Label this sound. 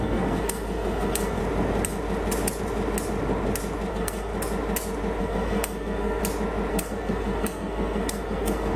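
locomotive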